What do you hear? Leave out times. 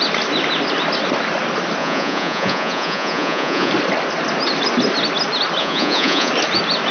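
Small songbirds singing in rapid trilling phrases.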